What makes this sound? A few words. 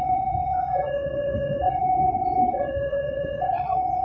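crossing alarm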